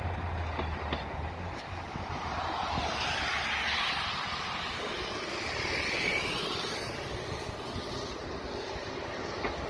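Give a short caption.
Interurban tram running along its track, a steady rumble of wheels and running gear with scattered clacks over rail joints.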